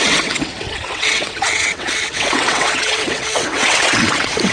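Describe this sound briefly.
Shallow river water running over stones, with irregular splashes of feet wading through it.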